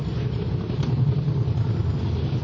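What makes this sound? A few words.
alpine slide sled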